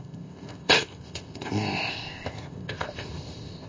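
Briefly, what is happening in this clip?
A few sharp clicks from the switches and levers of a Ducati 959 being tried.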